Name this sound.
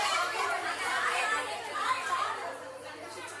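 crowd chatter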